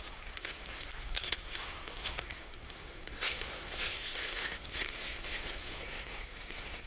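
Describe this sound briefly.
Gloved hands rustling and crunching through moss, dry leaves and twigs while picking chanterelle-type mushrooms from the ground: irregular scratchy crackles.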